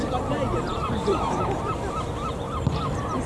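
A steady chorus of many short honking bird calls. About two and a half seconds in, a single sharp thump of a football being kicked.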